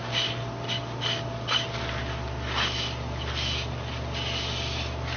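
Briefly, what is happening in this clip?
Cloth rag rubbing shellac onto a maple saw handle, a run of short wiping strokes.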